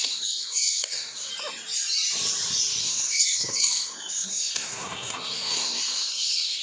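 Budgerigars chattering and chirping, with bursts of wing flapping about two and a half and three and a half seconds in as the birds flutter around the cage.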